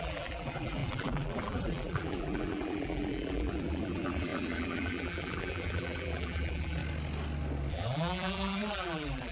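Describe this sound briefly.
Two-stroke gas chainsaw felling a tree.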